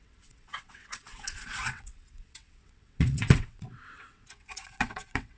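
Hands handling the 3D-printed plastic body and battery wiring of an RC loader: scattered light clicks and knocks, the loudest a thud about three seconds in. Near the end a few clicks as the plastic engine cover is picked up to be fitted back on.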